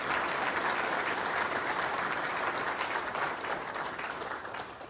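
Audience applauding: dense, steady clapping from many hands that tapers off near the end.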